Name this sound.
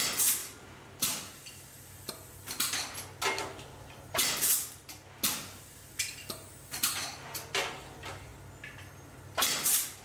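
machinery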